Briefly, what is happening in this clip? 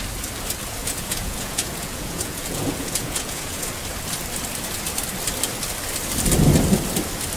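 Steady heavy rain with dense drop patter and low rumbles of thunder rolling through.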